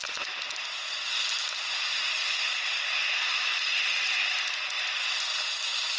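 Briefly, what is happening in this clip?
Skis sliding and scraping over firm snow on a downhill run.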